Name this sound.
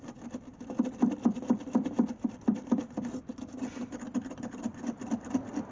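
wire brush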